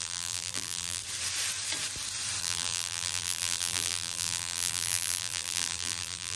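Bean sprouts sizzling in oyster sauce as they are stir-fried and tossed, with a few faint clicks from the stirring.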